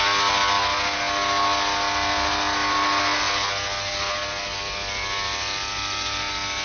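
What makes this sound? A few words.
hair clippers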